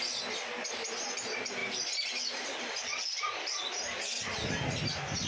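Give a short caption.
Many small caged birds chirping and chattering together in a dense, continuous chorus.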